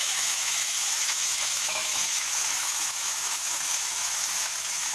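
Potato cubes sizzling steadily as they fry in hot oil in a frying pan, with a wooden spatula stirring them.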